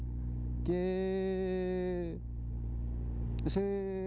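Suzuki Hayabusa second-generation inline-four with a Yoshimura R-77 exhaust, running steadily at low speed as a low hum, with no revving. Over it a man's voice draws out a hesitant "kai…", which is the loudest sound, and then starts another word near the end.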